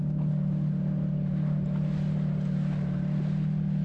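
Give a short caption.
Jet ski engine running steadily under way, with water rush and wind noise.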